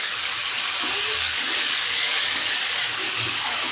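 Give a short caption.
Green beans, chillies and fried anchovies sizzling in a hot wok while a spatula stirs and tosses them.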